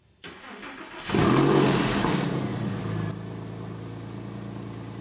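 An engine starting: it catches about a second in, revs once loudly, then falls back to a steady idle for the last couple of seconds.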